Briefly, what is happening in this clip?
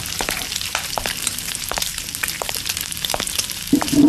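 Eggs frying in butter in a pan, sizzling with a steady crackle.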